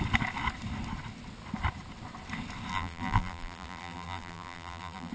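Water lapping and slapping against a plastic fishing kayak's hull, with a few irregular sharp knocks; the loudest knock comes about three seconds in.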